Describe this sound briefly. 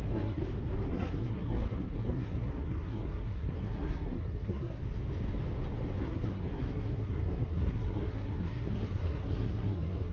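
MEMU electric train running along the track, heard from an open coach doorway: a steady rumble of wheels on rails with clicks at the rail joints.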